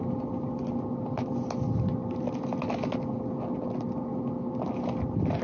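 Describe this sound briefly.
Metal swivel clips on a bag strap clicking as they are fastened onto a clear vinyl crossbody bag, with scattered sharp light clicks and soft handling thuds. A steady low hum runs underneath.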